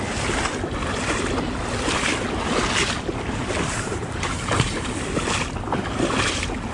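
Rushing creek water: a steady wash of noise with uneven swells.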